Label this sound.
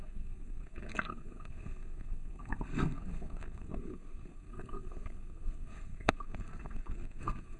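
water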